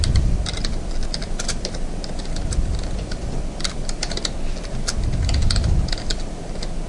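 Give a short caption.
Typing on a computer keyboard: a string of irregular keystroke clicks as a line of text is entered, with a few dull low thumps underneath.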